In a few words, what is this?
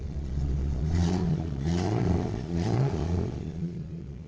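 car engine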